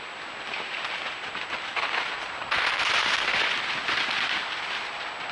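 Dry, frozen leaf litter rustling and crunching under a deer's hooves, with a loud burst of rapid crackling about two and a half seconds in that fades over the next second or two.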